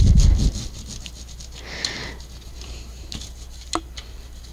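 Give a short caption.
Speedball brayer rolled over corrugated cardboard, loading its ridges with acrylic paint: a faint, rough rubbing.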